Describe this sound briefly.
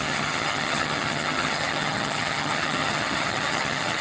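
TNT Combustion Chamber fountain firework spraying sparks.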